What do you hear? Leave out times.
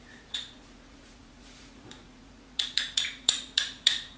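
A spoon clinking against dishware as mustard is spooned out: a few separate clinks.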